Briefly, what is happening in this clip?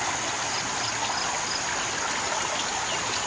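Floodwater of a swollen river rushing past in a steady, even wash of noise.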